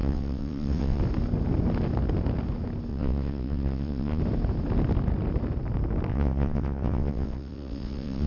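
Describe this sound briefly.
Jet ski running under way: a steady engine hum beneath heavy wind buffeting on the microphone and rushing water.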